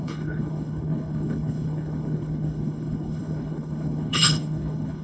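A metal spoon clinks sharply once against a bowl about four and a half seconds in, with a fainter tap just after the start, over a steady low hum of room tone.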